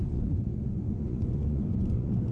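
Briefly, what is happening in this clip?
Boeing 737-200's Pratt & Whitney JT8D jet engines and landing roll, heard from inside the cabin.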